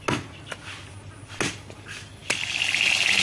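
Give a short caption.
Heavy knife chopping raw mutton on a wooden stump block: sharp single chops at irregular intervals, sometimes two or three close together.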